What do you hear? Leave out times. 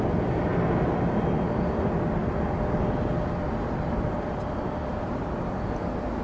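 Airbus A319's two CFM turbofan engines at takeoff thrust as the jet climbs away, a loud rushing jet noise.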